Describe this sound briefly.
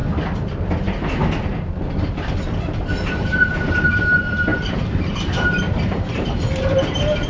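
Tram running along the track, heard from inside the passenger car: a steady low rumble.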